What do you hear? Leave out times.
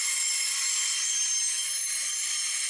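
Tri-Rail bilevel passenger coaches rolling past with their steel wheels squealing on the rail: a steady high-pitched squeal made of several tones held together.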